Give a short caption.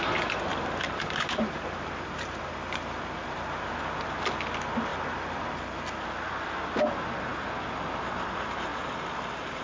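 A car's driven wheel spinning a screw cone log splitter steadily while a log is forced onto the cone, the wood cracking sharply as it splits apart.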